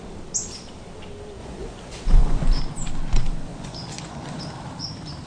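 Small birds chirping in short high notes at dusk over a quiet field. A burst of low rumbling noise, the loudest sound here, comes a little over two seconds in and lasts about a second and a half, with a sharp tick near its end.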